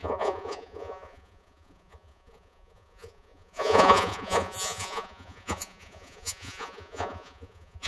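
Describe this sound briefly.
Tools and a cardboard template being handled on a steel workbench: rubbing and scraping with a few sharp clacks of metal set down on steel.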